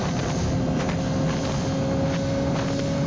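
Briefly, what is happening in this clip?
Pickup truck engine and road noise heard from inside the cab while driving. It runs steadily at cruising speed.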